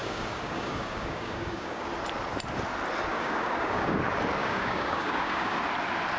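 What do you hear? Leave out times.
Wind rushing over the microphone of a camera riding on a moving bicycle, mixed with street traffic noise.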